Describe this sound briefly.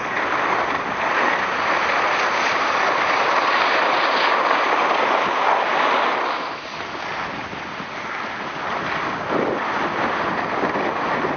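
Skis sliding over groomed snow at speed, a continuous rushing hiss mixed with wind buffeting the microphone.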